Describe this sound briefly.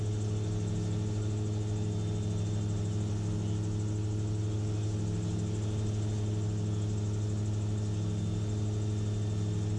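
Gyrocopter engine and propeller running steadily in cruise flight, heard from inside the cockpit as a strong, even drone with a faint throb in it, over a rush of air.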